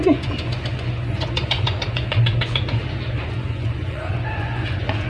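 A puppy gives a short whine right at the start. It is followed by a run of faint quick clicks and taps for a few seconds, over a steady low hum.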